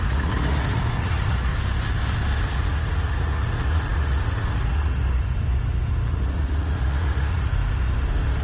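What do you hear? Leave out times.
Motor scooter riding along a road.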